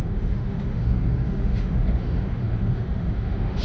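Steady low road and engine rumble heard inside a car cabin while driving at highway speed, with a short hiss near the end.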